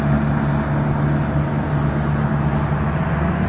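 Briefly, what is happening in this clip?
Powered parachute's engine and propeller running on its landing approach.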